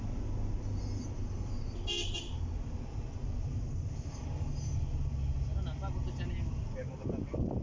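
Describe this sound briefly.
Cabin noise of a Toyota car on the move: a steady low engine and road drone.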